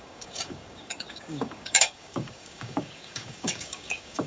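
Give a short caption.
Scattered clinks of metal cups and tableware and soft knocks at a banquet table.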